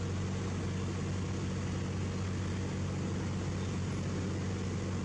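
Kobelco SK50 mini excavator's diesel engine running steadily at a constant speed, a loud even hum.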